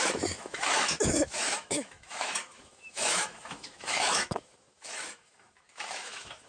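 A phone's microphone rubbing and scraping against clothing and a hand while it is carried: a run of irregular rasping rubs that die away after about five seconds.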